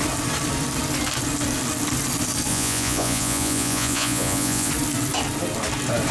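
Thick-cut Miyazaki wagyu steak sizzling steadily as it sears on a flat steel teppanyaki griddle, with a few sharp clicks.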